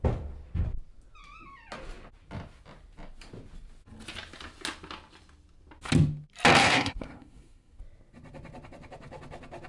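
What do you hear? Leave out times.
Scattered thuds and knocks from handling things.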